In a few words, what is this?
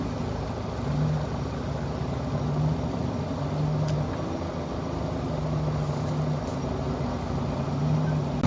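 car engine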